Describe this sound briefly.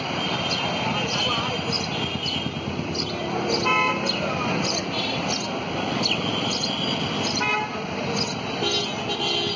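Slow road traffic of cars and motorbikes.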